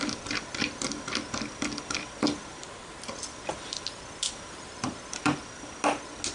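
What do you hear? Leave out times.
Small Phillips precision screwdriver backing the tiny screws out of a Samsung Galaxy Nexus's rear housing, with fingers handling the phone: faint, irregular clicks and scrapes of the bit and plastic.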